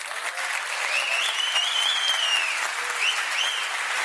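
Audience applauding, building up just after the start and continuing steadily, with a few high whistling notes over the clapping.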